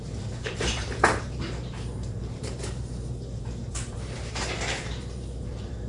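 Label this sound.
room tone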